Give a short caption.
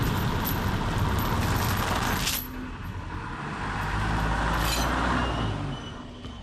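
Heavy road vehicle noise.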